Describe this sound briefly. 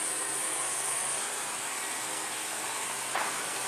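A WashTec Combiwash rollover car wash gantry running with a steady machine hum.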